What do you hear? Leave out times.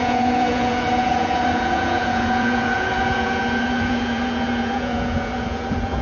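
Slovenian Railways Siemens Desiro electric multiple unit pulling away: a steady electric hum with rising whines from its traction drive as it accelerates off, fading as it moves away.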